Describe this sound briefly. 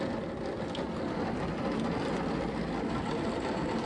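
Heavy thunderstorm downpour pouring onto a tiled roof: a dense, steady hiss.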